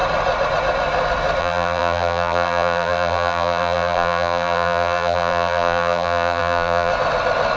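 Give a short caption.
Electric drive motor and gearbox of a WPL B-1 1/16-scale RC military truck whining steadily as it drives, picked up by the microphone riding on the truck.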